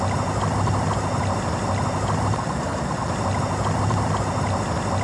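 Water boiling in a glass laboratory beaker: a steady bubbling with many small pops, over a low hum.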